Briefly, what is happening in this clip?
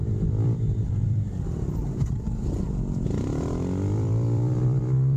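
Honda CRF110F pit bike's small four-stroke single-cylinder engine ridden hard, its revs climbing and falling back again and again as the throttle is opened and shut.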